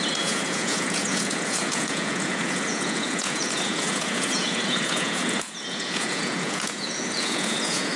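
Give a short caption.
Outdoor field ambience: a steady hiss full of small crackles and clicks.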